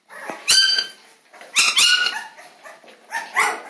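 Young puppy yelping: three sharp, high-pitched yelps in the first two seconds, the last two close together, then softer cries near the end.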